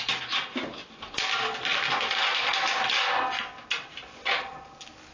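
Stainless steel Blichmann BoilCoil heating element being shoved into place inside a stainless brew kettle, its terminal prongs pushed out through holes in the kettle wall: metal clicking and scraping against the pot, with one sharp knock about a second in. The noise dies down near the end.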